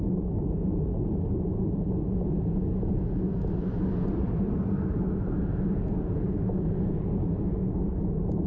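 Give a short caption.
Steady low rumble of wind buffeting a helmet-mounted action camera's microphone during a slow bicycle climb, with road noise.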